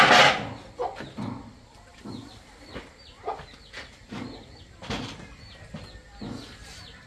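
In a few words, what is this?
brush cutter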